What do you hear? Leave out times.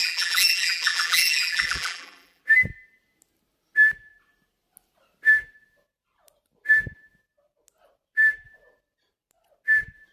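Teetar (francolins) calling loudly.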